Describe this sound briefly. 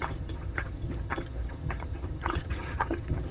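Close-up chewing of a crisp fried samosa: a string of small crackling crunches from the pastry as it is chewed.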